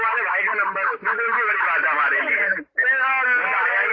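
Speech only: a man talking continuously over a narrow, phone-like band, with a brief break about three seconds in.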